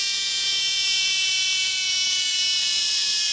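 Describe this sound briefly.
Small electric air compressor inflating a mini bike tire to 15 PSI through a hose clipped to the valve stem.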